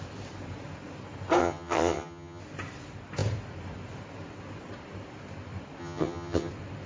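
Cake batter being mixed by hand in a plastic stand-mixer bowl, with several sharp knocks over a steady low hum. The knocks come as a close pair about a second in, the second of them the loudest, then two softer ones, then another close pair about five and a half seconds in.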